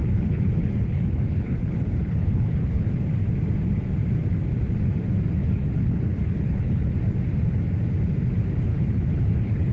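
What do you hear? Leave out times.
Steady, deep cabin noise of a Boeing 787 Dreamliner on its landing approach: engine and airflow noise heard from inside the cabin at a window seat beside the engine.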